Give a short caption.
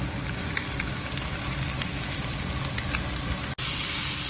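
Beef steaks sizzling as they sear in a hot cast iron grill pan, a steady hiss with small crackling pops, over a low steady rumble.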